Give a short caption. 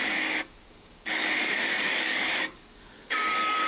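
Heavy earth-moving machinery running with a steady engine hum and hiss.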